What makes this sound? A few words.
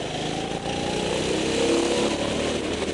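go-kart engine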